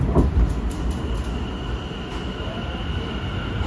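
Tobu 50050-series subway train's Hitachi IGBT-VVVF inverter and traction motors heard from inside the car while running, with a rising whine about half a second in, then a steady high-pitched tone over the rumble of the wheels on the rails. A few light clicks come in the first second or so.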